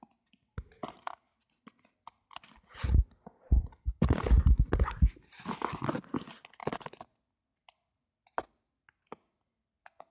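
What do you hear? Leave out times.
A small dog mouthing and tugging a fabric toy on carpet: irregular rustling, chewing and scuffling sounds, mixed with rubs and thumps from a phone handled right against the dog.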